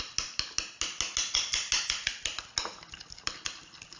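Metal utensil stirring a thick sour-cream sauce in a glass bowl, clinking against the glass in quick, even strokes about five a second, softer in the last second or so.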